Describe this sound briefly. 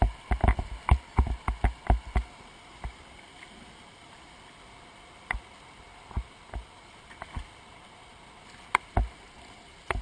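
River water rushing past a kayak running a rapid, with frequent sharp splashes of water against the boat and the lens-level camera. The splashes come in clusters.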